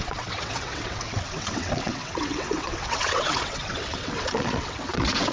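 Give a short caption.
Muddy creek water running, with scattered clicks and scuffs from handling.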